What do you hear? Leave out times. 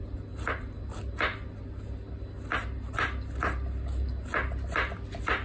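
Knife chopping button mushrooms on a wooden cutting board.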